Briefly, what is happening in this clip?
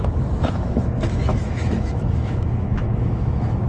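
Wooden dunnage beams knocking and clattering as they are handled and laid down, with several sharp knocks scattered through. Under them runs a steady low engine rumble.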